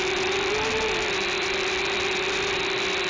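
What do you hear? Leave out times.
Eachine H8C mini quadcopter's four motors and propellers whining loudly, heard close up through the drone's own onboard camera microphone.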